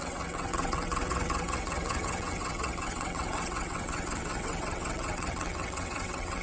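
Powertrac Euro 55 tractor's diesel engine running steadily at idle, an even unbroken note.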